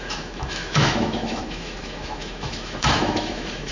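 Chef's knife crushing peeled garlic cloves on a wooden cutting board: three sharp knocks about two seconds apart, the last and loudest near the end.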